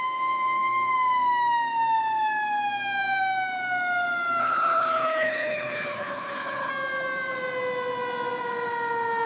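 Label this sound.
siren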